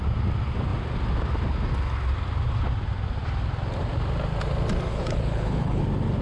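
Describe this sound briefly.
Wind buffeting the microphone of a moving vehicle, over a steady low road rumble from the tyres.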